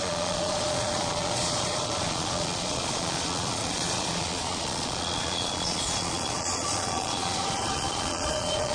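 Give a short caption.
Citizen A20 Swiss-type CNC lathe running a machining cycle behind its closed door: a steady machine hum and hiss with cutting oil spraying, broken by sharp clicks and short whining tones from the tool and spindle moves.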